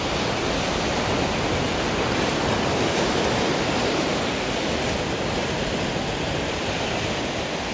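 Heavy sea surf breaking and washing white over the rocks below a cliff, a steady rush that swells a little partway through.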